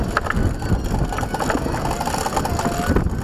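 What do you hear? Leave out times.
Steady low rumble of a yacht under way at sea, with frequent clicks and knocks from rigging being worked at the mast.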